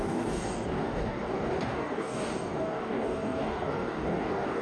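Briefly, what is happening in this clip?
New York City subway train pulling out of the station and gathering speed.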